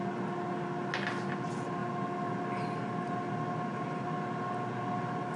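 Countertop air fryer running: a steady fan hum with a faint constant whine. A single short click about a second in.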